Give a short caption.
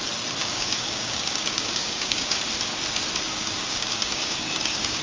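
N gauge model freight train rolling past on desktop track: a steady, fine rattling hiss of small wheels running on the rails.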